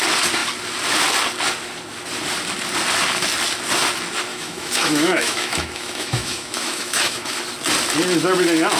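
Plastic bubble wrap crinkling and rustling as it is handled and pulled back, with two sharp crackles in the second half.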